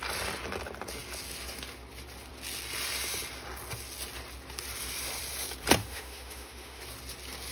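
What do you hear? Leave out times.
Soap-soaked scrub sponges squeezed and kneaded in thick suds: wet squishing and foam crackling in soft swells.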